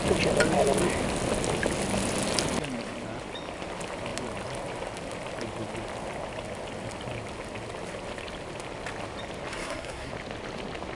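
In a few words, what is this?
frying oil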